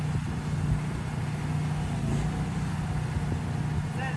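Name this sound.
engine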